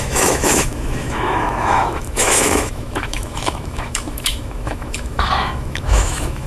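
Close-miked eating sounds from a person eating noodles and broth: a few loud slurps, the loudest about two and a half seconds in, with wet chewing and lip smacks between them.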